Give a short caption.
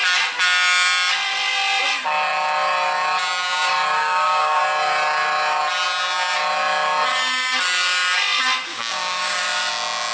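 Vehicle horns, air horns among them, blaring together in long overlapping blasts from a passing convoy of vans and trucks.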